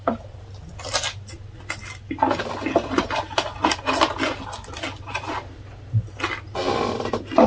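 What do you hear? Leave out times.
Cardboard takeout boxes being folded shut and handled: rustling and crackling of the card, with scattered sharp taps and clicks, over a steady low electrical hum.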